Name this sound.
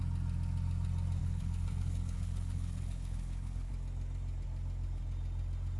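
car engine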